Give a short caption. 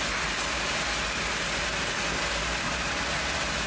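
Sawmill band saws cutting logs and slabs of wood, a loud, steady sawing noise with machinery running underneath, changing character several times.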